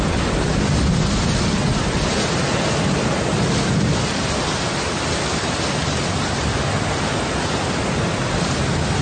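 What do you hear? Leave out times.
Thunderstorm.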